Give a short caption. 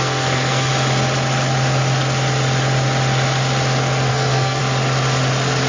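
Case IH 1660 combine running at steady governed speed while harvesting soybeans: a constant, loud diesel engine drone mixed with the hum of the threshing machinery.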